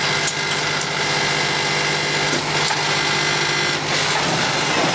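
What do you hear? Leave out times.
Automatic coffee packaging machine with a vibratory bowl feeder running: a steady low hum under a constant rattle of small items and irregular sharp clicks and knocks from the mechanism.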